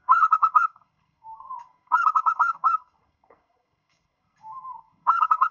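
A zebra dove (a local perkutut) singing: three bursts of quick, rapidly repeated cooing notes a couple of seconds apart. The last two bursts each open with a softer, lower note.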